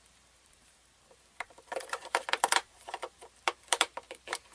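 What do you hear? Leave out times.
Batteries and plastic clicking and rattling as they are fitted into the battery compartment under a Big Mouth Billy Bass's plastic base.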